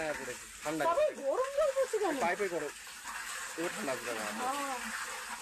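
A voice making wordless sounds that waver up and down in pitch, in two stretches, over a steady hiss.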